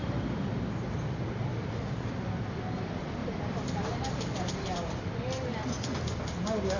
Ibagué, Ibagué, Tolima, Colombia - Ibagué deriva sonora02
Ejercicio de deriva sonora por el centro de Ibagué.
Punto de partida: Concha Acústica
Soundwalk excercise throughout Ibagué's dowtown.
Equipment:
Zoom h2n stereo mics Primo 172.
Technique: XY
November 2014